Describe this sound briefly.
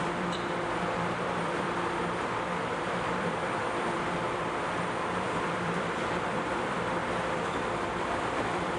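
CTA Morrison-Knudsen 3200-series subway train standing at an underground platform, giving off a steady hum with a low tone.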